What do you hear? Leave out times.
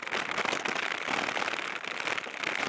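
Wind and road noise on the microphone of a camera riding on a moving bicycle: a steady loud rush with constant small crackles and buffets.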